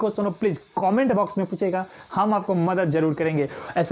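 A man speaking Hindi, with a steady hiss in the background.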